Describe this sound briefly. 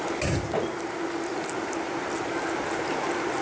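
Eating by hand from a steel plate: fingers mixing rice, mouth sounds and occasional sharp clicks against the plate. A steady hum runs underneath.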